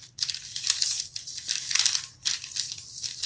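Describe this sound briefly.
Material being handled, crinkling and rustling in a quick run of short, irregular strokes.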